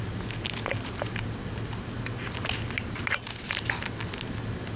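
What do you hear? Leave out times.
Dwarf hamster eating, a scatter of small crisp crunches and clicks at irregular intervals as it nibbles its food.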